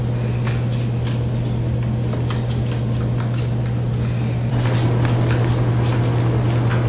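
A steady low hum with scattered light clicks and taps. The background noise grows a little louder about five seconds in.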